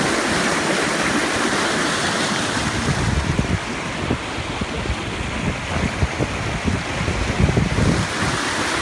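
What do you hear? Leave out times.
Mountain stream rushing over granite boulders: a steady, loud hiss of whitewater.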